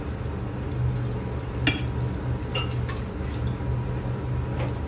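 Metal ladle scooping hot broth in a large stainless steel pot, with liquid sloshing and dripping and one sharp clink of the ladle against the pot about two seconds in. A steady low hum runs underneath.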